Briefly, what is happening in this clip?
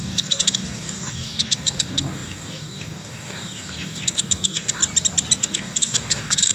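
Pelatuk beras, a small woodpecker, calling: quick runs of short, high chips and rattles.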